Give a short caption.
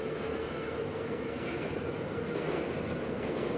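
Em-series metro train (1975–76 Em-501/Ema-502 cars) running through a tunnel, heard from inside the car.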